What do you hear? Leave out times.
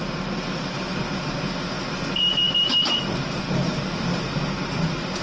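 Steady running noise inside the cab of a Class 43 HST power car.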